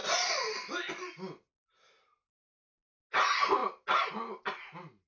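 A man coughing and clearing his throat in two loud bouts, the second broken into several short coughs, from a dry throat.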